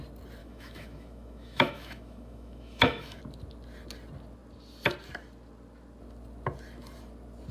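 Chef's knife chopping a red pepper on a wooden cutting board: four sharp knocks of the blade striking the board, spaced one to two seconds apart, with quieter cutting taps between.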